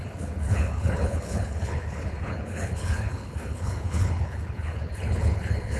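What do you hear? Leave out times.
Container freight train wagons rolling past: a steady low rumble of wheels on rail with scattered clicks and clanks.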